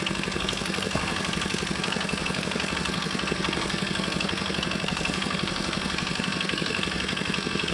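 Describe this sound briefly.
Heavy walk-behind tractor's engine running steadily with an even firing beat.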